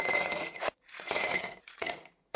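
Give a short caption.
Dishes and cutlery clinking and scraping in several bursts, with single sharp clicks in between.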